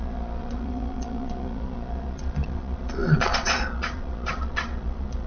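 Scattered light clicks of a computer mouse and keyboard during on-screen work, with a quicker cluster of clicks about three seconds in, over a faint steady electrical hum.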